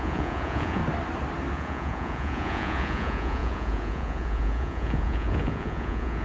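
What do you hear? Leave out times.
Hong Kong double-decker electric tram, seventh-generation 'hi-tech' car No. 174, running along its track as heard from on board at the rear: a steady rumble of wheels on the rails, with road traffic passing alongside. A faint high whine comes and goes a few times.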